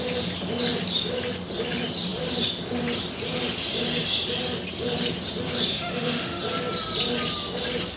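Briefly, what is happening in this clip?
Brastemp BWK12 top-loading washing machine agitating a load in water during its wash stage: the agitator turns back and forth, giving a rhythmic swishing and sloshing of water over a steady low hum.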